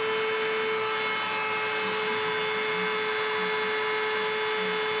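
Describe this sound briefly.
Shop vacuum running with a steady, high motor whine, sucking engine coolant out through the loosened bottom front cooler hose of a snowmobile engine.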